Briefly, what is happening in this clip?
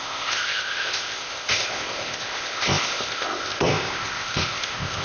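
Irregular knocks and slaps of a knife and mahi-mahi fillets on a plastic cutting board during filleting and skinning.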